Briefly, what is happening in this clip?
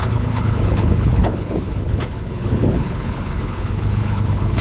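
Heavy-equipment diesel engine running steadily.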